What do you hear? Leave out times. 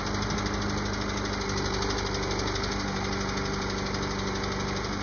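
John Deere 410D backhoe loader's diesel engine idling steadily, with a few sharp knocks from the working machine.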